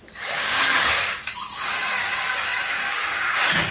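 Cordless drill-driver driving a screw into the window frame, running in two spells: a short one at first, then after a brief pause a longer steady run that rises briefly near the end and stops.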